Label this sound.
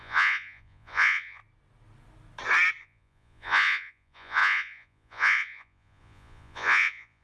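duck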